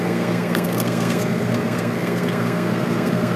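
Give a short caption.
Steady hum and hiss of room noise.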